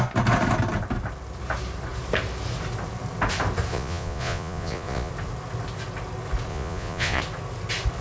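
Freshly baked sourdough focaccia crust 'singing' as it cools: faint, scattered crackles and ticks, a handful spread irregularly over several seconds.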